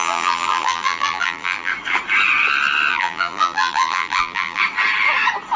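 A dense, continuous run of rapid clucking, fowl-like calls.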